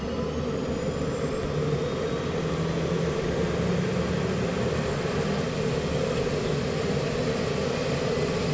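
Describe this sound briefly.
AgustaWestland AW109 twin-turbine helicopter starting up.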